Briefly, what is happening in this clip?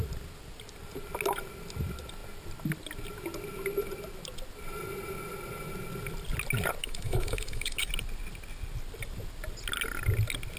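Water sloshing and gurgling around a spearfisher's camera going from the surface to under water.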